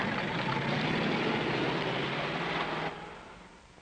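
A 1950s car's engine running as the car pulls away, a steady low hum under road noise. It drops off sharply about three seconds in and fades out.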